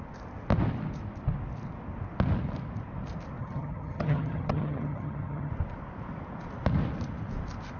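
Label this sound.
fireworks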